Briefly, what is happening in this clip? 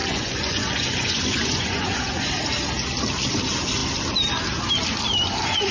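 Water spraying steadily from a handheld hose sprayer onto a wet dog's coat and splashing on the tiled tub floor.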